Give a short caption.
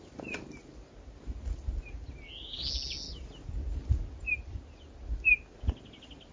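Small songbirds calling.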